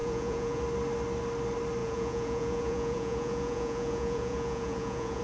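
A steady hum: one constant mid-pitched tone with a fainter higher tone above it, over a low rumble and faint hiss.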